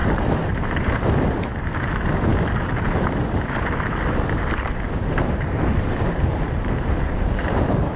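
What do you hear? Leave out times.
Wind buffeting the microphone of a point-of-view camera on a mountain bike riding downhill at speed, with the tyres rumbling over a dirt trail and the bike knocking and rattling over bumps.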